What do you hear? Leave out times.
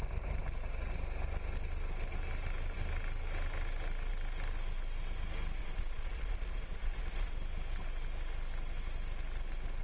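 Piaggio MP3 three-wheeled scooter riding steadily along a road, heard from a camera mounted on the scooter: a continuous engine-and-road sound with a strong deep rumble underneath.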